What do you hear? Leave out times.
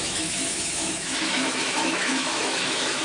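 Water running steadily from a tap into a plastic basin in a kitchen sink.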